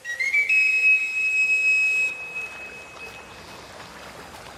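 A single high whistled tone that climbs in two quick steps and is then held for about two seconds before fading, over faint steady noise.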